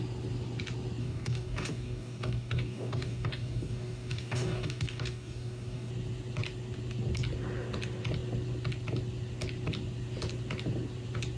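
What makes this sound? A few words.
calculator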